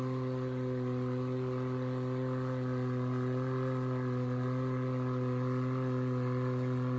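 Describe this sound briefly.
An engine running at one steady, unchanging speed, a low pitch with many overtones that neither rises nor falls.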